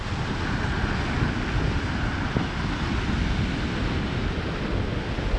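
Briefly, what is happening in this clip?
Sea waves breaking and washing up a pebble beach.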